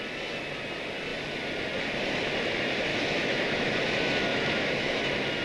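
A rushing noise that swells up and then eases off near the end, with faint steady high tones held underneath.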